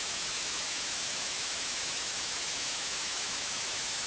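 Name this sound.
static noise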